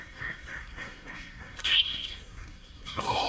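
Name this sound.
duck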